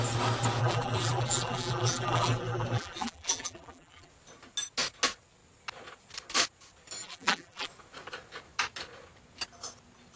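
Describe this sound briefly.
Clicks and knocks of tools and metal parts being handled at a machine vise.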